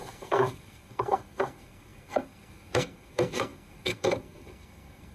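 Scattered light taps and clicks of a metal engineer square being handled and set against the CNC machine's Y plate and aluminium extrusion, about a dozen in all, the sharpest about two and a half seconds in.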